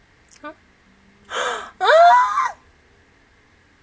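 A woman's sharp gasp followed at once by a short vocal cry with a wavering pitch, a startled reaction; the cry is the louder of the two.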